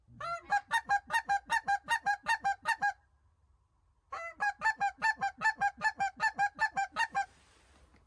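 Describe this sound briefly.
Snow goose calling.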